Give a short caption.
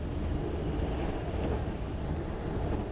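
Washington Metro rail car running at speed, heard from inside the car: a steady, loud rumble of the wheels on the rails.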